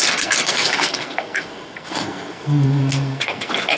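Plastic packaging and bubble wrap crinkling and crackling as a new laptop LCD panel is unwrapped, in irregular bursts of small crackles. A short low hum lasts under a second near the middle.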